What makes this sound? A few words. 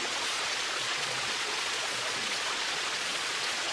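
water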